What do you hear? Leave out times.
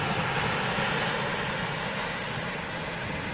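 Airbus A350's Rolls-Royce Trent XWB turbofans at take-off thrust as the airliner rotates and climbs away.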